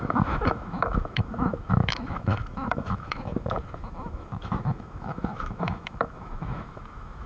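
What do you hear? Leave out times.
Beach pebbles clacking and crunching in irregular sharp clicks as someone walks and crouches on a shingle beach.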